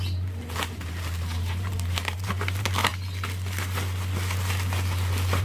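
Plastic bubble wrap crinkling and rustling as it is handled, with scattered sharp crackles. A steady low hum runs underneath.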